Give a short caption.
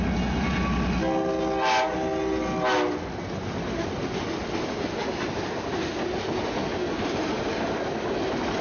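Two EMD MP15AC diesel switcher locomotives (12-cylinder 645 engines) hauling a freight train.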